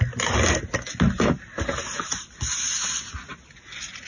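Adhesive tape runner rolled along the back of a cardstock panel in short, scratchy strokes, with two sharp taps a little over a second in.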